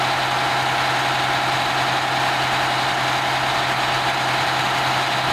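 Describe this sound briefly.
Oshkosh M1074 PLS truck's diesel engine running steadily, driving the hydraulic load-handling arm as it lifts a flatrack onto the truck.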